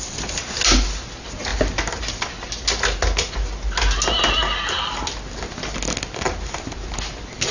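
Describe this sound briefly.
Two schnauzer puppies playing at a plastic Fisher-Price toy barn: scattered plastic knocks and clicks.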